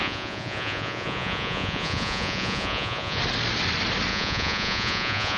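Steady drone of a propeller aircraft engine: a low hum under a dense rushing noise, dipping slightly about half a second in and swelling again a few seconds later.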